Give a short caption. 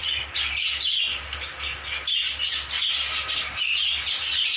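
Parrot chicks calling without pause, a dense chatter of many short, high squawks and chirps overlapping one another.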